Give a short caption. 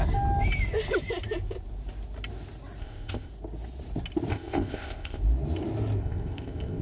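Car driving over snow-packed roads, heard from inside the cabin.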